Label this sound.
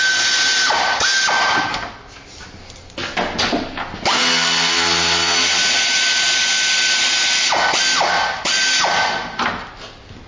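power tool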